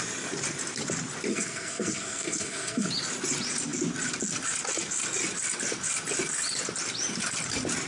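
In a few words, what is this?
footsteps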